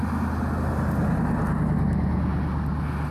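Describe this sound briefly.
A car passing on the street.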